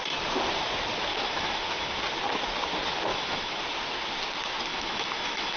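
Woodland ambience: a soft steady hiss with irregular light ticks and taps, the sharpest one just under half a second in.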